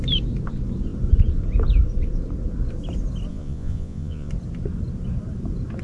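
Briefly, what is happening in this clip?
Birds calling in short, high chirps scattered through, over a steady low rumble.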